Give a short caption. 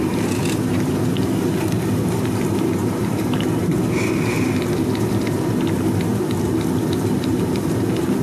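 Steady low purring from a mother Ragdoll cat, with faint wet clicks of newborn kittens suckling at her belly.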